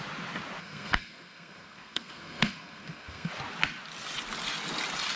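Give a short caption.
Several sharp knocks.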